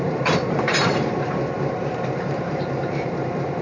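Railway locomotive running steadily at rest beside a coupling with a passenger car. About half a second in come two short, sharp noises about half a second apart.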